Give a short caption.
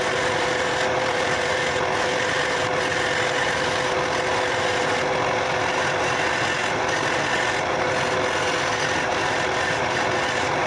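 Wood lathe running at a steady speed with a constant hum, while a turning chisel cuts into the spinning wooden blank with a rough, steady scraping.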